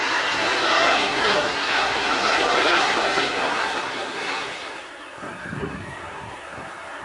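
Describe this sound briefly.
Boeing 767-330ER's twin jet engines at takeoff thrust during the takeoff roll.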